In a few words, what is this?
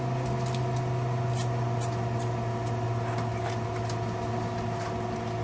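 hum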